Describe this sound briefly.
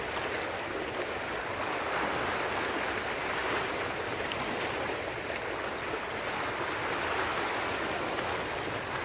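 Small sea waves washing and lapping over shoreline rocks, a steady, gently swelling wash.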